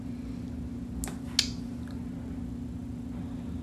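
Glossed lips smacking twice about a second in, two sharp clicks in quick succession, the second louder, as lips coated in sticky gloss part. A steady low hum runs underneath.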